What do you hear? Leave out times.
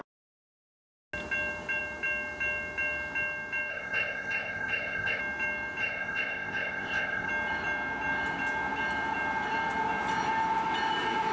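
BNSF diesel locomotives pulling a freight train of trailer-carrying flatcars past at track side, with engines and wheels rumbling.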